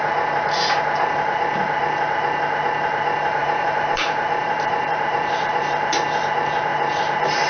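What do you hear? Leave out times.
Tamiya MFC-01 sound unit in an RC Scania truck playing a truck engine idle through the model's small speaker.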